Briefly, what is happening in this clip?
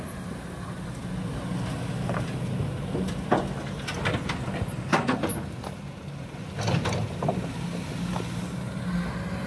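Kobelco SK200 hydraulic excavator's diesel engine running steadily under working load while the bucket digs earth.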